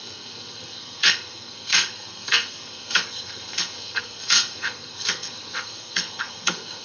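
Oil heating in a non-stick pan, giving a string of sharp, irregular pops of varying loudness, about two a second, starting about a second in.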